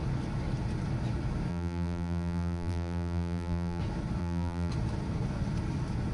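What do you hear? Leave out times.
Steady low rumble of a Boeing 787-9 airliner's engines at taxi power, heard from inside the passenger cabin.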